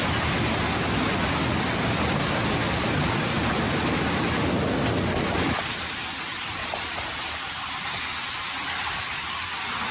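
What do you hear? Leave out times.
Mark VII SoftTouch XT in-bay automatic car wash at work on a car: water spray and spinning foam brushes scrubbing the body and glass make a steady rain-like rush that thins out a few times.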